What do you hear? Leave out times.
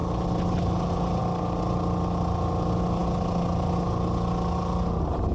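The twin engines of a small outrigger boat running steadily at speed, with water rushing past the hull.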